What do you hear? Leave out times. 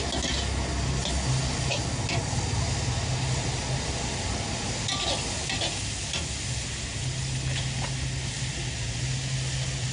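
Stir-fry sizzling in a stainless steel wok as vegetables, meat and rice are tossed.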